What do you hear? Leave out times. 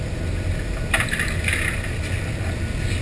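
Underwater pool ambience heard through a submerged camera: a steady low rumble with scattered faint clicks and crackles.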